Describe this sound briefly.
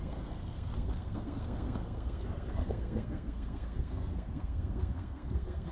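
A sailing yacht's small inboard engine hums steadily at low revs as it motors into a marina lock, over lapping water.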